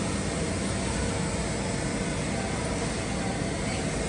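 Coffee roasting machinery and its ductwork running with a steady, even noise that is heaviest in the low end.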